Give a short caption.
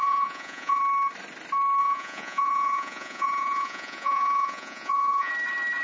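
Dump truck's reversing alarm beeping.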